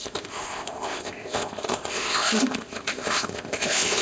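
Rustling and light tapping from a cardboard toy display box being handled, with a short laugh about two and a half seconds in.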